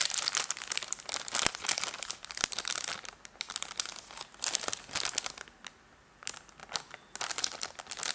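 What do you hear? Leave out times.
Clear plastic packaging bag crinkling and rustling in irregular bursts, with short quiet gaps, as a cable is handled and taken out of it.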